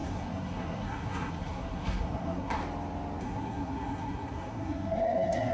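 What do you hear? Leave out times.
Interior of a Siemens C651 metro car.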